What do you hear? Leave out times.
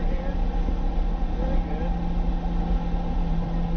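Acura RSX Type-S's K20 four-cylinder engine under load at track speed, heard from inside the cabin with road and wind noise.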